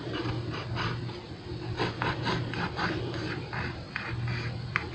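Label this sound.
pencil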